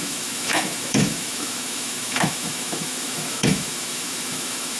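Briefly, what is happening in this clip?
A wooden door knocking and clicking against its frame as a cat paws and bites at its edge to prise it open: about six sharp knocks at uneven intervals.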